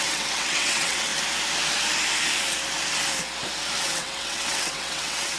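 A handheld grinder running against steel tubing: a steady hissing grind with the motor's faint hum beneath, dipping briefly a few times as the pressure on the metal eases.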